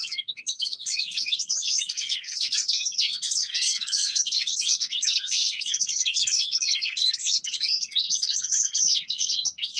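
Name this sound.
finch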